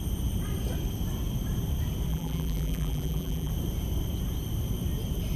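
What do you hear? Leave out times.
Tropical garden ambience: a steady, high-pitched drone of insects over a low rumble.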